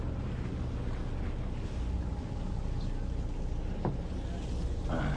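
A fishing boat's engine running steadily under wind and water noise, with a short knock about four seconds in and a brief sharper sound near the end.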